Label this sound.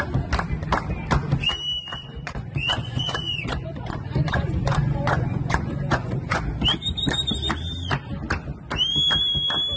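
clapping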